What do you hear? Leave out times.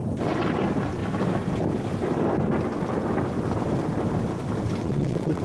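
Thunder rumbling continuously, with rain falling.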